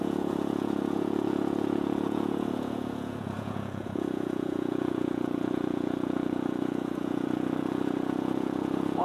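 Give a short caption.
Kawasaki D-Tracker 150 SE's carburetted single-cylinder four-stroke engine running under way, heard from the bike. The engine note dips and picks up again a few times.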